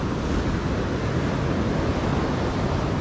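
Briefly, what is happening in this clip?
Ocean surf breaking and washing up the sand, with wind on the microphone.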